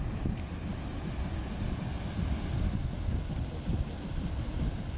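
Steady rushing roar of a waterfall pouring over a concrete dam spillway, with wind buffeting the microphone.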